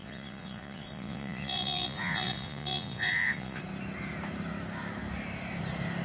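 Motorcycle and scooter engines on a wet road, growing louder toward the end as a scooter comes closer. Several short horn beeps sound about one and a half to three and a half seconds in.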